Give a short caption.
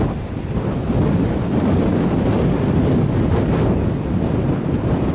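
High wind gusting through oak trees and buffeting the microphone, giving a loud, heavy low rumble with a rushing hiss above it.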